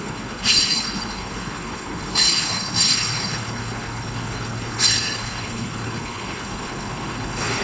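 Silica sand processing machinery running with a steady hum, broken by four sharp, ringing metallic clinks at uneven intervals.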